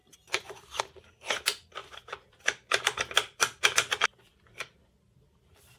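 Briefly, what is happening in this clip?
A wooden plate handled and test-fitted against the top of a Vinten Pro 10 tripod head: bursts of sharp taps, knocks and clicks as wood meets the head's plate.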